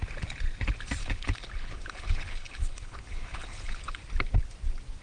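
A hooked jack being played on a fly rod from a boat: scattered clicks, knocks and splashes of handling and of the fish at the surface, with wind rumbling on the microphone. The sharpest knock comes about four and a half seconds in.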